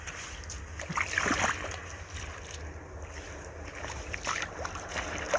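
Rubber boots wading through shallow standing water, with irregular sloshing and splashing steps, the loudest about one to one and a half seconds in.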